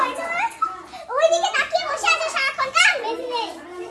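Speech only: children's high voices talking.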